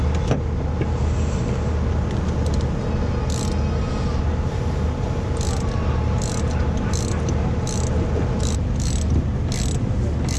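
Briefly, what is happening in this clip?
An engine running steadily close by with a deep, even hum.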